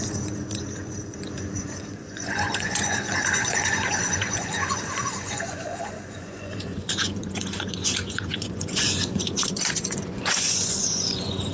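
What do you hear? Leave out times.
Crackling, rustling handling noise as the angler shifts the rod and gear in the boat.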